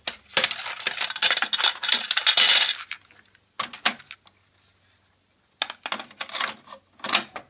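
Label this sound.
cassette tape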